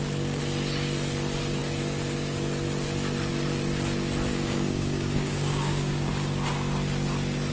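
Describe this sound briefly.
Pressure washer running steadily, its pump humming under the hiss of the high-pressure water jet blasting dark grime off clay roof tiles.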